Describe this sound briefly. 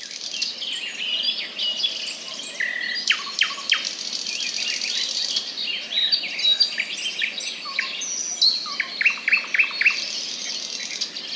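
Birds chirping and singing together: many short chirps and whistled notes.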